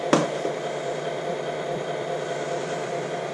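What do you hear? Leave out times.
Steady mechanical whirring hum with a hiss on top.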